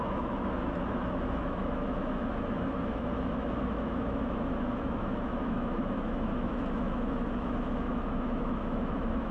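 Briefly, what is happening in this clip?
Sapporo subway Tozai Line train running on its rubber tyres through the tunnel, heard from inside the car as a loud, steady running noise.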